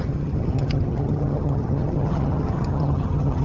Al-Qahira, Ägypten - wind & stones
recorded during a soundArtWorkShop held by ludger hennig + rober rehnig @ GUC activityWeek 2012 with:
nissmah roshdy, amira el badry, amina shafik, sarah fouda, yomna farid, farah.saleh, alshiemaa rafik, yasmina reda, nermin mohab, nour abd elhameed
recording was made with:
2 x neumann km 184 (AB), sounddevice 722